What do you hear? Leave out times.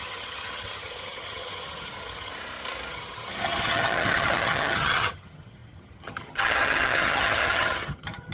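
Cordless reciprocating saw cutting through the steel axle mounts of a truck frame: a steady buzzing rasp.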